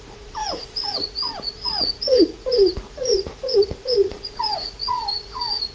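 A man imitating a dog whimpering by mixing two sounds: a thin, wavering whistle held throughout, under a run of short, high vocal whines that each fall in pitch, about two a second.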